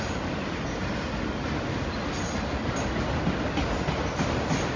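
Autorack freight cars rolling past on steel wheels: a steady rumble and rattle of the passing train, with a few short high-pitched squeals from the wheels in the second half.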